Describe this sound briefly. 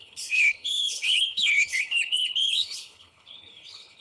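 Oriental magpie-robin (kacer) singing loudly in bursts of quick whistled notes and sweeping trills.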